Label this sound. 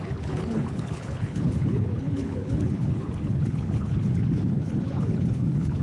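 wind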